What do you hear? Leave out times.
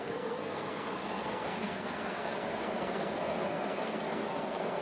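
Concrete pump and spraying rig running steadily, pushing concrete through the hose to the spray nozzle.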